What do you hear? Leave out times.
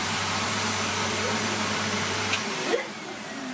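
Numatic Henry canister vacuum cleaner running on carpet, a steady rushing suction noise with a low hum.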